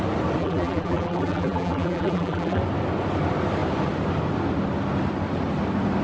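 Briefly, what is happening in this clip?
Jet-propelled whale-watch boat running at speed: a steady low engine hum under the rush of its churning wake, with wind on the microphone.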